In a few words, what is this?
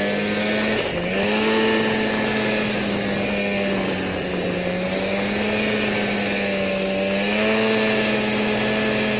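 snowmobile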